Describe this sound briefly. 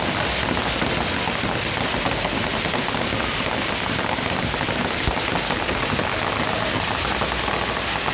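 Ground fireworks fountains spraying sparks.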